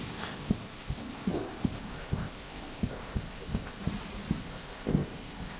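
Marker pen writing on a whiteboard: a faint run of quick taps and short scratchy strokes as letters are drawn.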